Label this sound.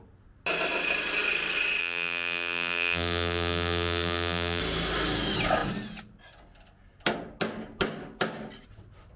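power tool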